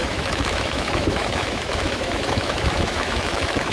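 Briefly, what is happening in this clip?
Heavy rain falling steadily on a city street, a dense patter of drops.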